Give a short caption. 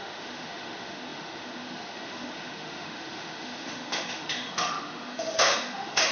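Kitchen clatter of pans and utensils.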